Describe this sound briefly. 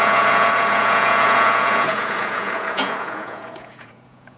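Metal lathe running while a parting tool cuts off a small turned piston: a steady machining whine with several held tones.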